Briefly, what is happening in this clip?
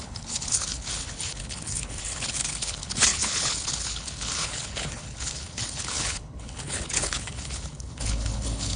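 Radishes being pulled by hand from a planter of potting soil: withered leaves rustle and crinkle, and roots tear out of the soil.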